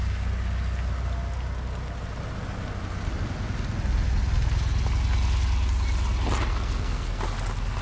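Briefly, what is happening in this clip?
A deep, steady rumble under a hiss of noise.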